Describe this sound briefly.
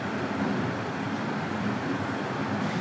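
Steady rumble and rail noise inside a Toronto Rocket subway car running along the line, with a constant low hum under it.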